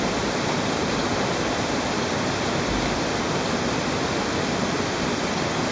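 Steady, even hiss with a faint thin high tone and no other events: the recording's background noise between narrated phrases.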